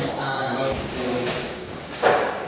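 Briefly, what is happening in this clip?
Students' voices, several people talking at once in indistinct classroom chatter, with a few sharp knocks and thumps scattered through.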